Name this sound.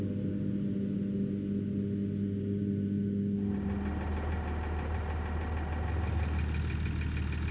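tractor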